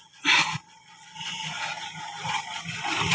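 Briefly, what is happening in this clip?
Small birds chirping in short, falling calls, broken by a couple of sharp clicks.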